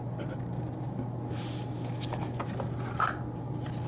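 Gloved hands handling cardboard trading-card boxes: faint rustling and a light knock, then a sharp tap near the end as a box is set down on the table. A steady low hum runs underneath.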